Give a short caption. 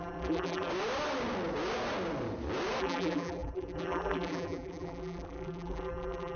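Kawasaki ZX-4RR's 399 cc inline-four running through a Prospeed Python series slip-on exhaust, very loud.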